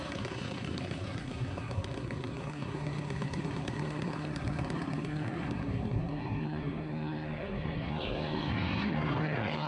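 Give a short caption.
Percival EP.9 single-engine propeller plane at full power on its take-off run: a steady engine drone with propeller buzz. The drone fades and dulls as the plane climbs away.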